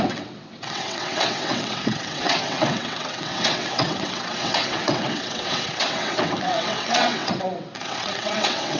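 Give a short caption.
Fairchild PT-19's Ranger inline-six engine being pulled through by hand at the propeller to prime it before a hand-prop start.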